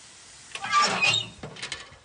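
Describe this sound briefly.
Marinated chicken sizzling on gas grill grates with a steady hiss.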